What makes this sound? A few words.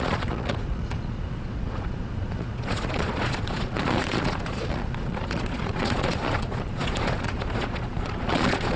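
plastic bag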